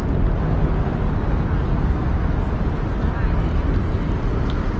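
Steady outdoor city-square ambience: a wash of passers-by's voices and traffic, with a heavy low rumble underneath.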